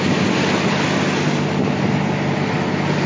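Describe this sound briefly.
Fishing boat under way: its engine running steadily under the rush and splash of the bow wave breaking.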